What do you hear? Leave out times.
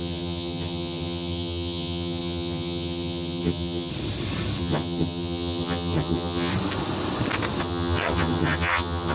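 Steady high buzz of insects over a low street rumble.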